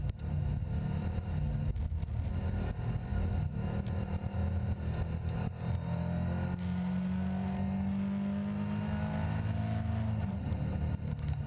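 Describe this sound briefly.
Rally car engine heard from inside the cabin, run hard at high revs along the stage. The revs drop and climb again a few times as the driver lifts or changes gear.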